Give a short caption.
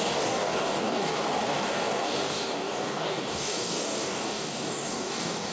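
Keihan 6000 series electric train pulling in and braking to a stop, with wheels rumbling on the rails and a motor whine that shifts in pitch. There is some wheel squeal on the curved track.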